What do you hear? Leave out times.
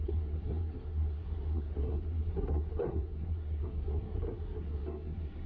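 Low rumble of a vehicle driving slowly over a rough, rutted dirt road, with many irregular knocks and rattles as it bumps along.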